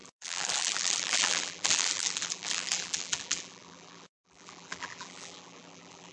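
Plastic bag of tortilla wraps crinkling and crackling as it is handled: a dense run of sharp crackles for about three seconds, then a few fainter crackles.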